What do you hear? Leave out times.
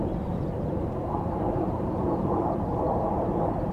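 Jet aircraft engines running on the airfield.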